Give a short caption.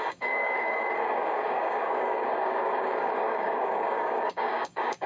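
Browning Sabre AM CB radio's speaker hissing with band static as its channel knob is turned.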